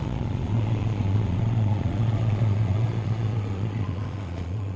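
Vehicle engine idling, a steady low hum that eases off a little near the end.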